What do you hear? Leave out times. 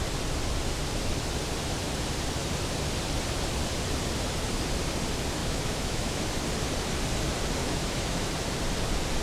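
Wind blowing through tall meadow grass and the leaves of the trees.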